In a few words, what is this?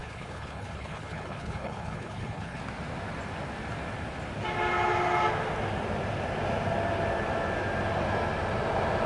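vehicle horn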